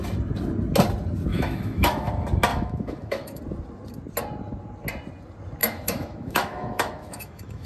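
Irregular sharp metallic knocks and clanks, several with a short ring, from a galvanized sheet-metal blower housing and squirrel-cage wheel being worked on by hand at the hub.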